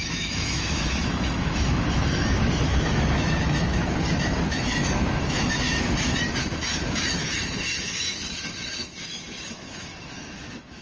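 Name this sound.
freight train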